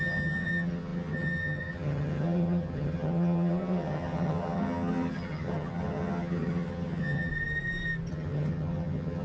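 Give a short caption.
Audi Sport Quattro S1's turbocharged five-cylinder engine, heard from inside the cabin, pulling hard through the gears.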